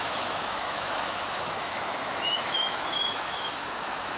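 Steady rush of ocean surf. A few short high chirps sound a little past the middle.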